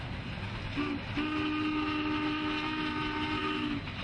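Union Pacific Challenger No. 3985's steam whistle blowing: a long blast ends just as the sound begins, then a short toot about a second in and a long blast of about two and a half seconds, over the steady rumble of the moving train.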